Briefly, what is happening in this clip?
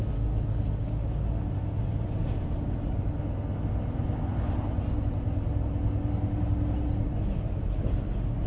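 Alexander Dennis Enviro 300 single-decker bus on the move: a steady diesel engine drone under road rumble, with the engine note shifting a few times as the bus speeds up and eases off.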